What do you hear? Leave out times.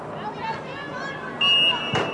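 A referee's whistle.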